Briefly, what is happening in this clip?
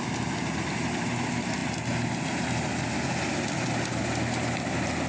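Combine harvester running while cutting wheat: a steady engine hum under a broad rushing noise from the cutting and threshing works, growing gradually louder.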